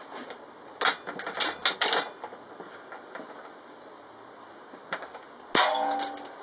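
A quick run of metallic clicks about half a second in, as the Air Arms S410 PCP air rifle is cocked and loaded. Near the end comes a single sharp crack of the rifle firing without its silencer, with a brief ring after it.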